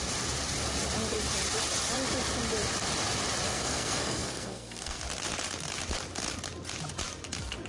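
Firework fountain (flower pot) gushing sparks with a steady hissing rush that swells about two seconds in and fades out near five seconds. A quick, irregular run of sharp cracks and pops from firecrackers follows.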